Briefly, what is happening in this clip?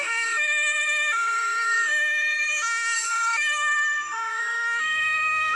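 A Mercedes Sprinter ambulance drives off with engine and tyre noise.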